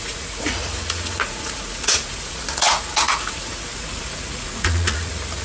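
A handful of sharp clicks and clacks of a small food container and kitchenware being handled beside a cooking pot, the loudest a quick double clack about two and a half seconds in, with others about one and a half and four and a half seconds in.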